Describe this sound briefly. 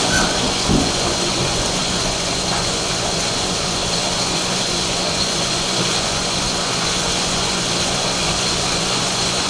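Battered whiting fish frying: a steady, even sizzle.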